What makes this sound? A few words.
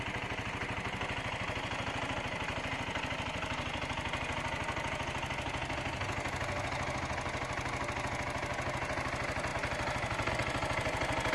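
motorcycle engine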